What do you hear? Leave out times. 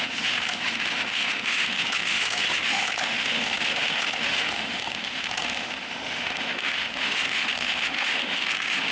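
Specialized Epic Pro mountain bike descending dirt singletrack at speed: a steady crackling rush of tyres over the trail.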